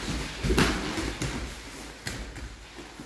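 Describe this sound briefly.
Two grapplers in gis scrambling on foam mats: cloth rustling and bodies scuffing and shifting against the mat.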